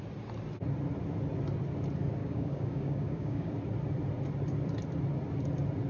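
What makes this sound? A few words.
refrigerator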